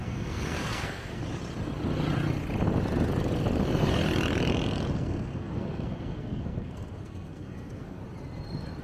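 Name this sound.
road traffic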